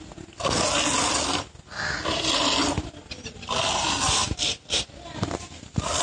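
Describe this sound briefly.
Hand-milking a goat into a steel bowl.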